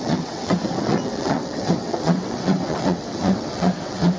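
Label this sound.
steam locomotive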